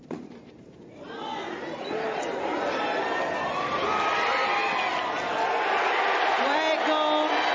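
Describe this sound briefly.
Tennis rally on a clay court.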